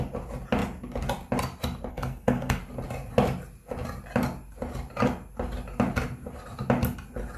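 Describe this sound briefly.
Leatherman Surge's lever-type can opener punching and prying its way around the rim of a tin can.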